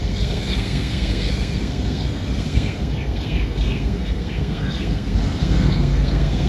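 Birds chirping in short, quick high calls over a steady low outdoor rumble, with a low hum that grows louder near the end.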